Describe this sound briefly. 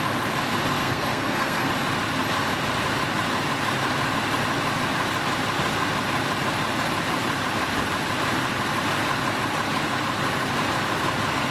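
Fire engine's diesel engine idling: a steady, unchanging engine noise with a faint constant tone.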